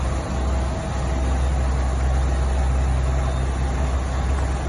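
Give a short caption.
A boat's engine running steadily under way, a low drone, with the rushing noise of the wake.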